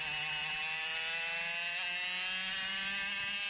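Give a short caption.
Two-stroke racing kart engine at full throttle, its note climbing steadily along the straights.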